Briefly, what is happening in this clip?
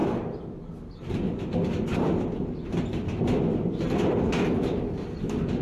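Sheet-metal water heater enclosure door being handled and shut: a run of irregular knocks, rattles and scrapes of thin metal.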